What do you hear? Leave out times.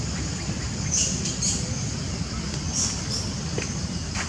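Steady high-pitched insect drone.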